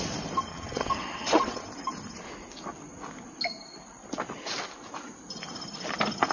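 Footsteps on gravel and wooden planks as a measuring pole is carried along, with a run of short beeps about twice a second in the first two seconds from the Moasure 2 PRO measuring tool signalling a pause to capture a point. A steady high insect drone runs underneath.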